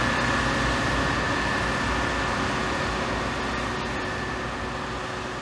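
Combine harvester running while cutting grain: a steady mechanical din with a constant high whine, slowly fading.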